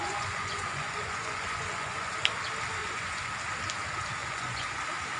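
Heavy rain falling steadily, an even hiss, with one sharp tick about two seconds in.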